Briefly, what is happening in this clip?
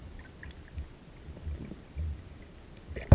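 Muffled low rumble of water moving past a GoPro in its sealed housing held underwater from an inflatable kayak, with scattered faint knocks.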